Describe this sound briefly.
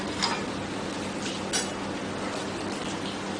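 Kitchen work at a pan of warm butter sauce: stirring and light utensil ticks over a steady faint hiss.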